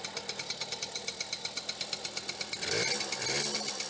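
Small mini-bike engine idling with an even pulse, then blipped louder with a brief rise in pitch about three seconds in before dropping back to idle.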